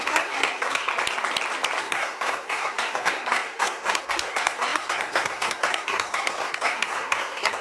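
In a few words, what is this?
applause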